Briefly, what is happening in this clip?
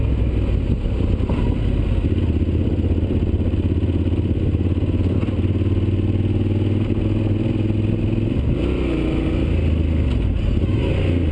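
Yamaha Super Ténéré's parallel-twin engine running steadily at trail speed on a rough dirt track.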